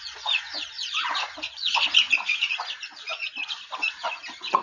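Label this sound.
chicken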